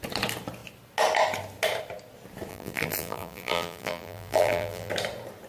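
Irregular string of sharp plastic clicks and knocks as a toothbrush, a plastic cup and a toothpaste tube are handled while toothpaste is put on the brush.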